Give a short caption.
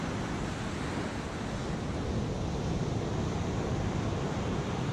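Ocean surf breaking and washing up a sandy beach, a steady rush of waves with wind on the microphone.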